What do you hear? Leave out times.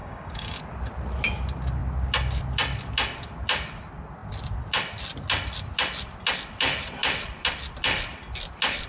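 Ratchet wrench clicking as it is worked on the truck engine's oil cooler fittings.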